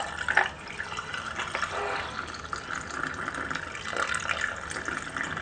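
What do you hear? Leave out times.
Cold milky coffee pouring in a thin steady stream into a glass mug full of ice cubes.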